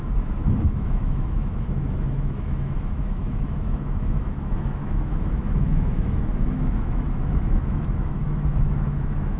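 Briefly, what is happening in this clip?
2020 Ford Mustang Bullitt's 5.0-litre V8 running steadily on the move, with road noise underneath.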